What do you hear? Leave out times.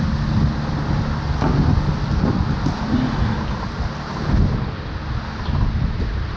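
Wind rumbling on the microphone over choppy water slapping around a kayak, with an occasional light knock on the hull.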